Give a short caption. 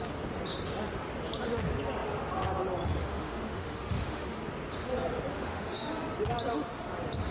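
Basketball bouncing and knocking on an indoor court, with players' voices echoing in the hall.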